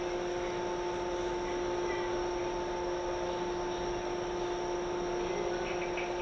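Steady electrical hum inside a 415-series electric train car, several fixed tones over a low rumble, holding the same pitch throughout.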